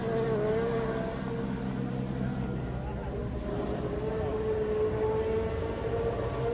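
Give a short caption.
Rally car engine coming up the gravel stage at speed, getting louder.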